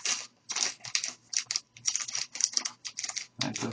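Clear soft plastic card bag crinkling and rustling as hands handle it, in quick irregular crackles with small clicks.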